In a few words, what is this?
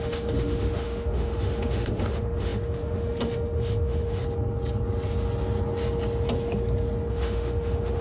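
scraper blade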